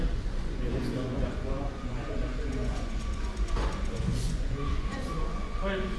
The whole U-Bahn trip from Rathaus Neuköln to Alexanderplatz. Binaural recording.
Germany, 22 October 2010